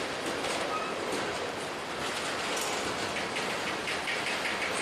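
Norfolk Southern freight train cars rolling past, with a steady rumble of wheels on rail. A quick, even run of wheel clicks sets in about three and a half seconds in.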